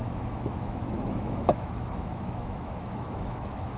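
Cricket chirping steadily, each chirp a quick trill repeated about every two-thirds of a second, over a low wind rumble on the microphone. A single sharp tap comes a little before halfway.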